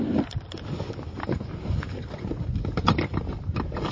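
Rummaging through a fishing backpack: scattered clicks and knocks of plastic tackle boxes with rustling of the bag's fabric and packets.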